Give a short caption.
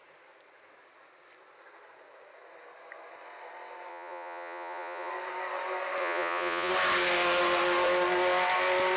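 Minislalom race car engines at high revs, rising and falling through gear changes as the cars drive the course.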